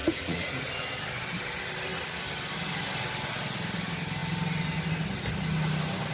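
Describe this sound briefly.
Street traffic over a steady hiss.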